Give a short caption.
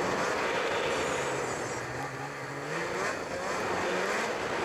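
Snowmobile engine, an 858 being broken in, running through constantly changing revs, its pitch rising and falling several times as the throttle is worked, under a steady rush of track and snow noise.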